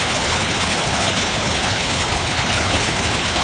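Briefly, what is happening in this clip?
Heavy rain falling steadily, with runoff water pouring off a roof edge close by.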